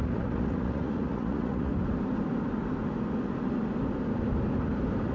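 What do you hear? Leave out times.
Steady low rumble of airport ramp noise from aircraft and ground equipment, with a faint steady hum underneath.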